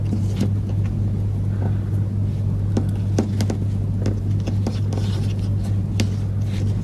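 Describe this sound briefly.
Small scattered ticks and scrapes of twine being pulled and knotted against a paper card, over a steady low hum.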